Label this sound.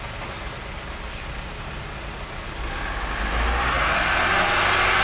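dump truck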